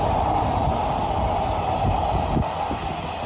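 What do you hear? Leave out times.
A freight train of container wagons rolling past close by, a steady rumble with clattering wheels and swelling noise.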